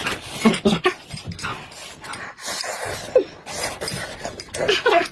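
Noisy eating of hot soup: loud slurps and sips from glass bowls, mouth smacking, and a few short hums.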